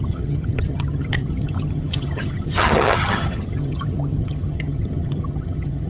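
A hand-thrown cast net (atarraya) lands on the water with a brief splash about two and a half seconds in, over a steady low rumble.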